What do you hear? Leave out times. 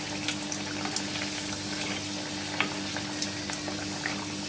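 Oil sizzling and crackling in a black iron kadai as a meat-stuffed pathiri deep-fries.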